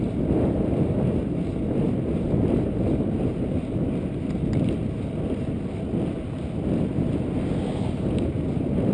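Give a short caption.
Low, steady rumble of wind on a chest-mounted action camera and mountain bike tyres rolling on asphalt while riding.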